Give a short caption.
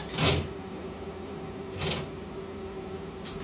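Steady machine hum of a ship-to-shore tandem container crane.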